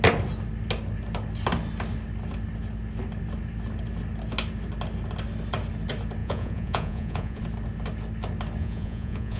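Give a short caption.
Scattered light metallic clicks and taps as a screwdriver fastens a range cord's black wire terminal to the screw on an electric range's terminal block, over a steady low hum.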